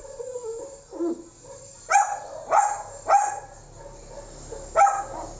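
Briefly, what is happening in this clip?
A dog barking in short, sharp barks, about seven of them at irregular intervals.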